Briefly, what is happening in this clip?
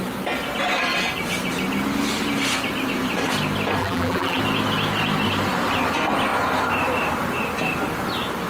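Sharp, scattered knocks and clicks of a metal rocker-panel armor plate and clamps being handled against a Jeep Wrangler's rocker as the plate is fitted. Behind them is a run of short, high chirps, the later ones falling in pitch.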